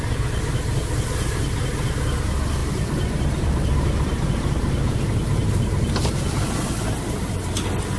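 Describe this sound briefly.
Sugarcane haul truck's diesel engine running steadily, heard from inside the cab as a constant low drone.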